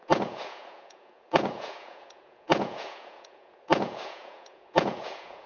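Kimber Ultra TLE II, a compact 3-inch-barrel 1911 in .45 ACP, fired five times at a slow, even pace about a second and a quarter apart, each sharp report trailing off in echo.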